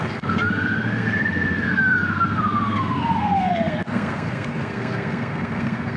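A siren wails once, rising briefly and then sliding down in pitch before cutting off suddenly about three and a half seconds in, over steady street traffic noise.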